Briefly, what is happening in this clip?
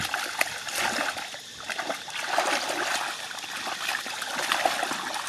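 Hands sloshing and groping through shallow muddy water, making a run of small splashes and trickles that rise and fall.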